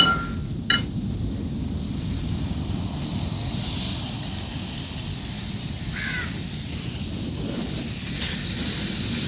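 Hot oil sizzling steadily with a whole chicken frying in it, the hiss building a couple of seconds in. There are two light clicks near the start and a short falling bird call about six seconds in.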